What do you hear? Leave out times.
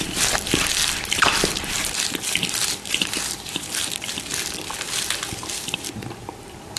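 Plastic packet of cotton pads crinkling and crunching as it is squeezed in the hands.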